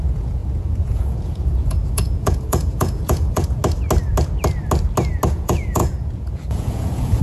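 Back of a hatchet hammering a nail into a wooden pole: a run of about fourteen sharp, quick strikes, roughly four a second, some ringing briefly. The hammering starts after about two seconds and stops well before the end.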